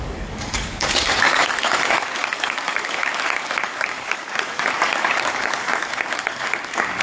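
Audience applauding, starting about half a second in and dying away near the end, with one nearby pair of hands clapping sharply and evenly about four times a second over the crowd's clapping.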